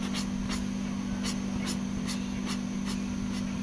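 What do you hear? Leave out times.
A felt-tip marker scratching faintly across paper in many quick back-and-forth colouring strokes, over a steady low hum.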